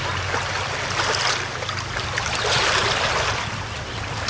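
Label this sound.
waves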